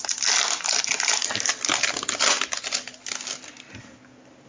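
A plastic-foil trading-card packet crinkling and rustling as it is opened by hand, busy for about the first three seconds, then much quieter.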